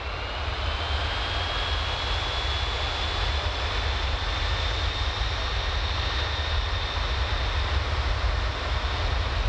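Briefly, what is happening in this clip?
Boeing C-17 Globemaster III's four turbofan engines spooling up to high thrust.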